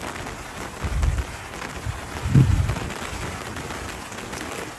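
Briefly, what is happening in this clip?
Steady rain falling on a paved lane and the walls and greenery around it. A few low thumps come through.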